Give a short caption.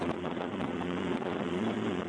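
Kawasaki Vulcan 800's V-twin running at steady cruising speed through Vance & Hines Straight Shots exhaust with the baffle plugs removed, with wind rushing over the microphone.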